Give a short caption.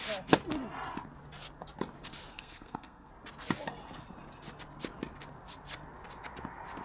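Tennis ball struck with rackets.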